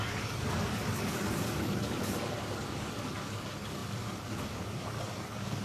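Deep-well pump system switching on for its first run: water suddenly starts rushing through the new pipework and sand filter, with a steady low hum underneath.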